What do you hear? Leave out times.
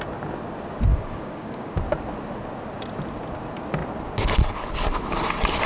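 Handling noise from a camera being moved about: a few light knocks and a thump.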